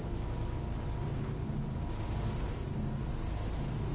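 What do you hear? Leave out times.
Sportfishing boat underway at speed: a loud, steady engine drone with water rushing along the hull and wake.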